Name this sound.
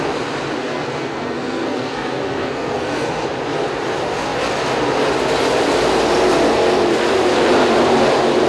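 race car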